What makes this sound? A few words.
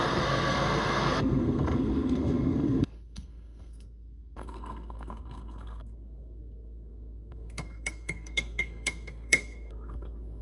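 kettle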